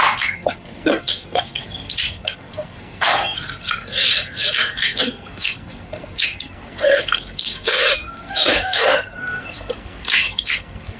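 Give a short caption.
Close-miked eating sounds of a crispy fried chicken leg being torn apart by hand and chewed: many sharp, wet, sticky clicks, with a few longer crackly stretches as the coated skin and meat pull apart.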